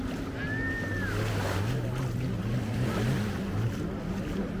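Surf washing on a beach, with wind on the microphone and a steady low hum underneath. A short high whistle-like tone rises and falls about half a second in.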